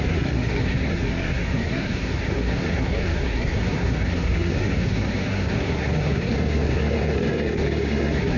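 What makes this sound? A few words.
boat engine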